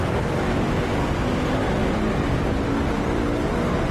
Soundscapes > Urban
Sampaloc, Manila Philippines
Known for its university belt, Sampaloc buzzes with youthful energy, student, jeepneys, and laughter over exams and snacks. Around every corner, cafes, dorms, and review hubs capture the sound of learning and dreams in progress. Specific sounds you can hear: student chatter, school sounds, vehicle sounds, food market, and more.
Street, Sampaloc, Urban, Manila, Jeepneys, Market, People, Field-Recording, Vehicles, Student-life